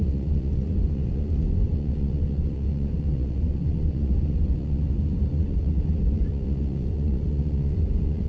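Jet airliner cabin noise heard from a window seat over the wing: the engines and rushing air make a steady, even roar, heavy in the low end, with a faint steady hum above it, as the plane descends low over the ground.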